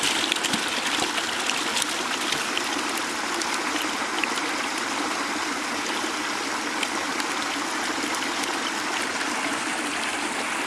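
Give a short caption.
Steady rush of water pouring out of culvert pipes into a small stream.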